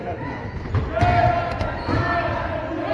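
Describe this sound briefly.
Players shouting and calling out in a gym hall during a dodgeball game.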